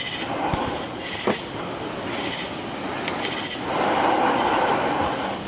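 Night insects calling: a steady high-pitched trill with rhythmic pulsed chirps over it, the chirps coming roughly once a second. A single sharp click about a second in.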